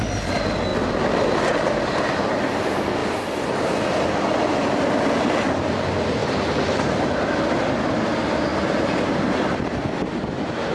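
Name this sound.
freight train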